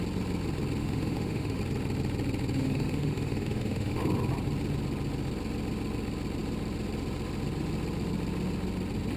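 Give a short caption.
A 1981 Ford 555 backhoe's engine runs steadily while the boom and bucket dig, its pitch stepping up and down as the hydraulics take load. A few short sharp knocks come through over the engine.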